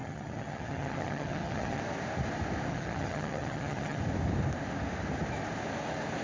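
Strong thunderstorm wind rushing through trees, loud and steady, with gusts buffeting the microphone.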